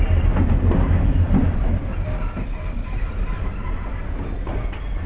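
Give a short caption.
Loaded stone-train wagons rolling slowly over the track, wheels clicking and knocking at the rail joints, with a thin high wheel squeal now and then.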